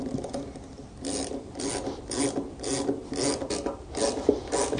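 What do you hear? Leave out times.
7/16 wrenches tightening the nuts on the threaded tie rods of a stacked pneumatic control valve block.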